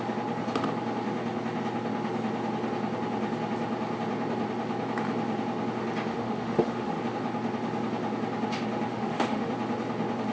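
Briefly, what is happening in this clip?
A steady mechanical hum made of several constant tones, with a few light knocks.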